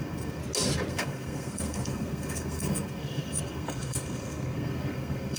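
A few faint clicks of plastic and circuit board being handled as a SATA connector is fitted onto a SATA-to-M.2 adapter board, the sharpest about half a second in.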